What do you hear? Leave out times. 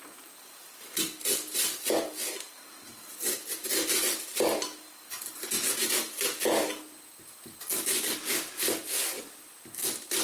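A sharp kitchen knife slicing horizontally into a halved onion on a cutting board.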